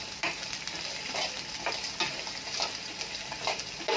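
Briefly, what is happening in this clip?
Diced carrots and green beans stir-frying in oil in a nonstick pan: a steady sizzle, broken by frequent short scrapes and taps of a spatula against the pan.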